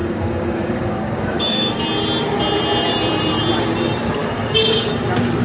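Street traffic with vehicle horns sounding, one held for over a second about one and a half seconds in and a sharper blast near the end, over a steady background of traffic and voices.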